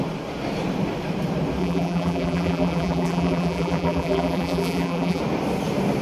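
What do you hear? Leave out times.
SMRT C151A electric train running at speed, heard from inside the carriage: a steady rumble of wheels and running gear on the track.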